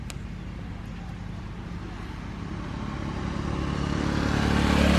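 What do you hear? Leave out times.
A motor vehicle driving past.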